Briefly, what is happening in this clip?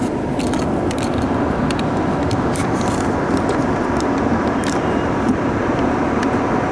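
Tokyo Metro 05N-series subway train running on the line, heard from inside the car: a steady rumble of wheels and running gear, with scattered light clicks and rattles.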